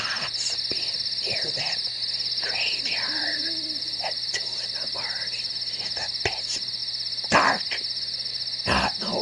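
Crickets chirping in a steady, pulsing high trill, with scattered short knocks and thumps, the loudest about seven and a half seconds in.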